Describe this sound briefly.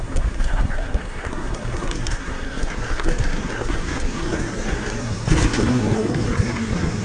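Santa Cruz Bronson mountain bike descending a gravel trail: steady wind buffeting the chest-mounted camera's microphone, with tyres rolling over loose gravel and small stones and the bike rattling in frequent short clicks and knocks.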